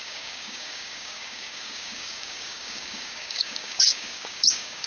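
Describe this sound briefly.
Scattered sharp clicks and taps from the metal and plastic parts of a homemade blow-off valve being handled and assembled by hand.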